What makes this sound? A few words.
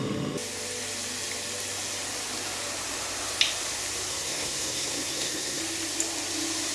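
frying oil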